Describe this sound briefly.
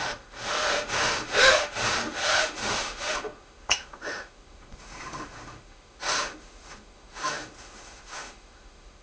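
Hacksaw cutting through a fishing rod clamped in a bench vise, in a run of rasping back-and-forth strokes.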